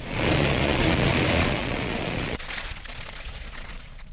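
Floodwater rushing over a dam spillway: a steady rush of churning water that swells in the first half second, eases after about a second and a half, and cuts off abruptly about two and a half seconds in.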